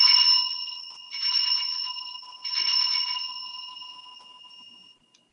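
An altar bell is rung three times at the elevation of the consecrated host. The three strikes come about a second and a quarter apart, and each one rings on the same clear tones before fading away.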